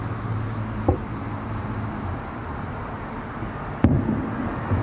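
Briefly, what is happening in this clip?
Distant aerial fireworks shells bursting.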